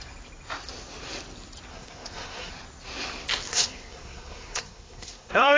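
A quiet stretch of room tone broken by a few faint, short clicks. Near the end a man's voice cuts in with a long, drawn-out word.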